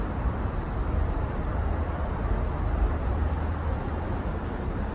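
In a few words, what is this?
cricket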